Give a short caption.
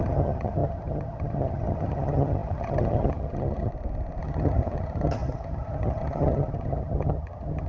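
Steady rush of wind and road noise from riding on the deck of a flatbed tow truck at highway speed, buffeting the microphone.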